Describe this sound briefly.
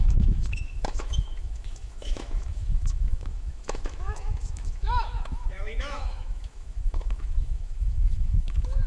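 Outdoor tennis-court ambience: indistinct distant voices over a low, uneven rumble, with scattered sharp knocks of tennis balls bouncing or being struck.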